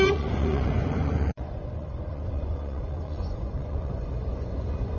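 Outdoor vehicle and traffic noise with a short pitched sound near the start. About one and a half seconds in it cuts off suddenly to a quieter, steady low rumble of heavy trucks.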